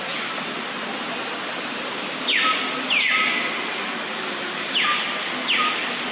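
Hill mynas calling: two pairs of whistled calls, each sweeping steeply down in pitch and ending in a short level note. The first pair comes about two seconds in, the second about four and a half seconds in, over a steady background hiss.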